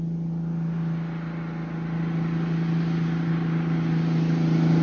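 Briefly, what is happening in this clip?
A BMW 315/1 roadster's six-cylinder engine, fed by three Solex carburettors, running as the car drives.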